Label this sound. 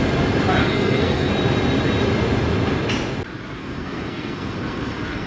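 train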